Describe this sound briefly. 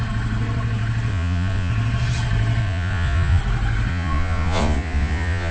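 Modified Honda Click 125 scooter's single-cylinder engine running steadily at low revs while warming up on a dyno, its level creeping up slowly.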